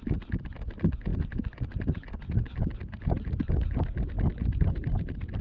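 Dense, irregular clicking and low thumps from a 360 camera on a handheld selfie stick carried at a walk: handling noise and wind on the microphone.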